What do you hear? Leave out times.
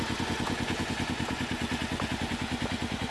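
Kawasaki Ninja sport motorcycle engine idling with a steady, fast, even pulse.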